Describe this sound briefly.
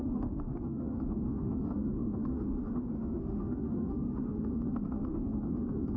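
Steady wind rush and tyre rolling noise from a moving bicycle, picked up by a camera mounted on the bike: a constant low rumble that holds unchanged throughout.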